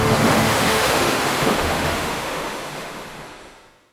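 Ocean surf: a steady rush of waves breaking, fading out gradually over the last couple of seconds.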